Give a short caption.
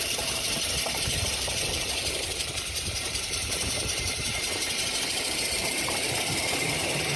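Compressed-air fireless locomotive, 7¼-inch gauge, running with a steady hissing exhaust.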